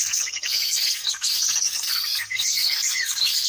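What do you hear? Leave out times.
Bird-lure recording of many small songbirds chattering noisily at once: an unbroken stream of rapid, overlapping high chirps and short whistled notes. It is the kind of lure call played to draw wild small birds in.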